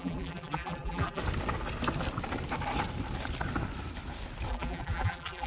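Vitus Sommet CRX mountain bike rolling fast down a dirt singletrack. Tyres run over rough ground and the bike rattles and clicks over bumps, under a steady rumble of wind on the camera microphone.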